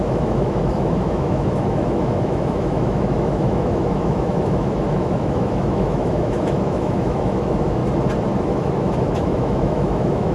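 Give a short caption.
Steady cabin noise inside a Korean Air Boeing 777-300ER in descent: an even, low rush of airflow and engine sound. A few faint clicks are heard over it.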